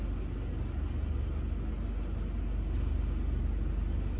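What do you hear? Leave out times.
A steady low rumble of running machinery that holds even throughout.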